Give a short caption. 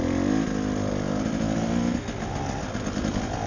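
Enduro dirt bike engine ridden off-road over rough ground.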